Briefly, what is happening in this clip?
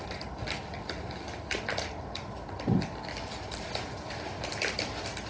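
Hands handling a package and trying to open it: scattered small clicks and light rustles.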